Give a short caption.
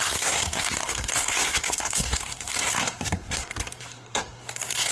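Crinkly plastic wrapper of a 2021 Panini Mosaic football cello pack of trading cards being crinkled and torn open by hand.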